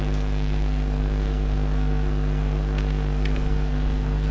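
Steady low electrical hum made of several constant tones, over a faint hiss.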